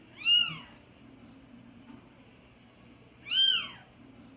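A cat meowing twice, about three seconds apart: two short, high-pitched meows that rise and then fall in pitch.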